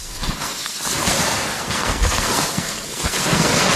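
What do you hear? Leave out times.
Footsteps through snow and undergrowth: a run of noisy steps with short breaks between them.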